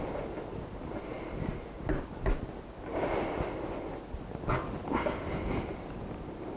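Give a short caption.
A lathe scroll chuck being tightened with a T-handled chuck key: a series of short grinding, rattling turns of the key.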